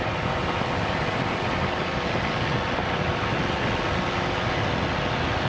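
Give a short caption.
Pitts Special aerobatic biplane's piston engine and propeller running at takeoff power as the plane rolls down the runway, a steady loud drone.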